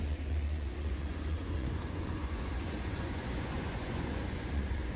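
Steady low rumble of vehicle noise, with an even hiss above it.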